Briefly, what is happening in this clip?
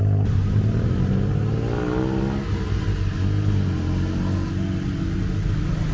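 An engine running loudly, its pitch rising and falling over and over as it is revved up and eased off.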